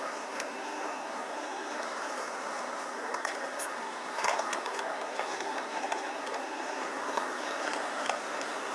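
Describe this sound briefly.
Raccoon kits eating crackers and rummaging in plastic food tubs: scattered sharp clicks and crunches, a few at a time, over a steady background hum.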